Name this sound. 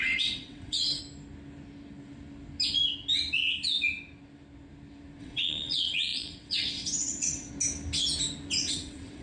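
songbird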